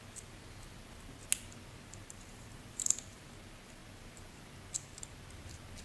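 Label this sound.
tweezers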